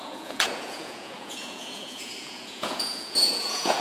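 Padel ball knocks from racket hits and bounces on the court: one sharp knock about half a second in, then a run of four quick knocks in the last second and a half, with short high squeaks among them.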